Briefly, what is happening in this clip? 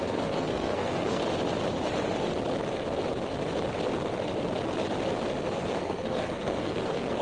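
Yamaha Grizzly ATV's single-cylinder four-stroke engine running steadily while cruising, holding an even level without revving up or down.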